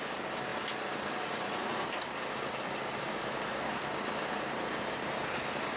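Boat engine running steadily, a constant rumble with hiss over it, and a couple of faint ticks.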